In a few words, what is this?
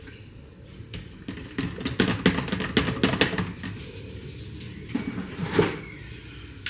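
stick blender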